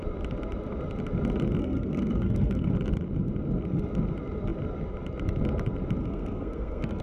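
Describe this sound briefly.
Mountain bike with a knobby tyre rolling over snow-covered lake ice: a steady rumble of tyre on snow, with frequent small clicks and rattles and wind on the microphone.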